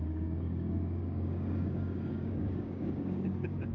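Old open-topped army jeep's engine running steadily as it drives along, a loud low drone heard from inside the open vehicle.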